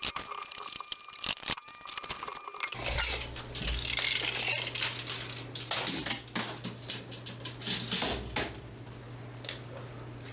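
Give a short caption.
Scattered clicks and knocks of hands working mounting hardware.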